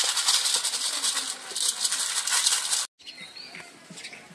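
Heavy rain falling in a dense, steady hiss of drops, which cuts off abruptly about three seconds in. Afterwards it is much quieter, with a few faint bird chirps.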